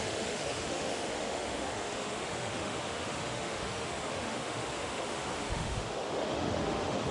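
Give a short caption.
Steady rush of water pouring over a dam spillway and flowing through the river below.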